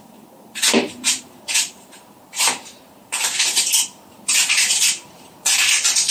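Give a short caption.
Small knife cutting through a dry onion held in the hand: irregular short crisp cuts.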